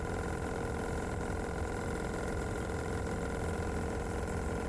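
Steady motor drone: an even hum holding the same pitch throughout, with a low rumble underneath.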